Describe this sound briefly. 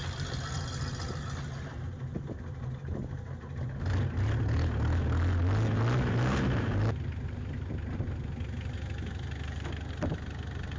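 Exposed inboard engine of a Thai longtail boat firing up and running steadily.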